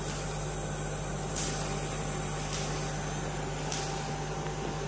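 KEPUNI orbital TIG welding head running an automatic tube-to-tubesheet weld on a heat exchanger: a steady hiss and hum with a faint steady tone, the hiss swelling slightly every second or so.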